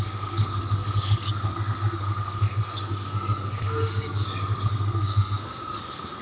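Small birds chirping in many short high calls over a low steady hum that stops about five and a half seconds in, with a faint steady high tone underneath.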